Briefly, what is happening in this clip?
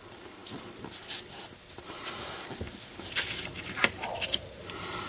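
Paintbrush swishing and rustling across watercolor paper as ink is spread with water.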